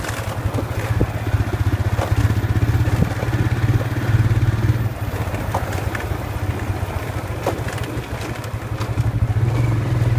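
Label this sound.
motorcycle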